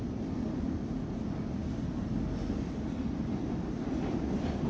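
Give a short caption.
CTA Blue Line rapid-transit train heard from inside the car while running at speed.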